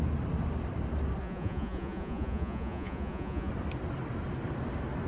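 Street traffic noise: a steady low rumble, with two faint clicks about three and four seconds in.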